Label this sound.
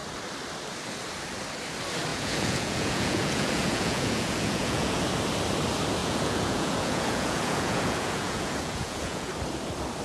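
ocean surf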